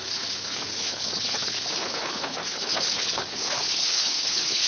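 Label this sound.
wind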